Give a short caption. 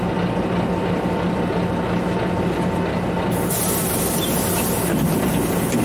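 Ride noise inside a city bus.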